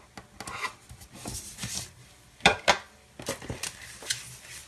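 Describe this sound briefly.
A paper planner being handled and slid across a tabletop.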